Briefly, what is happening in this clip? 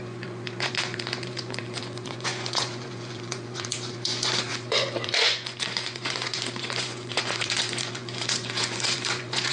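Plastic packaging crinkling and rustling as it is handled, with irregular crackles and clicks throughout and a few sharper snaps.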